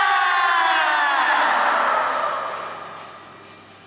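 A group of girls' voices together calling out one long cry whose pitch falls slowly, fading away about three seconds in.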